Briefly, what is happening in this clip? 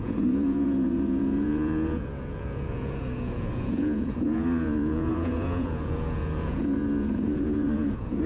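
Yamaha YZ250 two-stroke dirt bike engine under way, its pitch rising and dropping several times as the throttle opens and closes.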